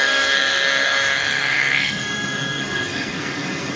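SawStop table saw with a dado stack cutting a half-inch finger-joint slot through a board held in a jig, a loud high-pitched whine that lasts about two seconds. The saw then keeps running free at a lower level once the cut is through.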